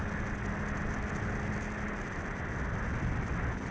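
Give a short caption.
Wind rushing hard over the microphone of the onboard camera of an FMS 1280 electric RC trainer plane in flight.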